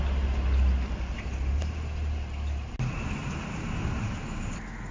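A low rumble with a few faint clicks; the background noise changes abruptly about three seconds in.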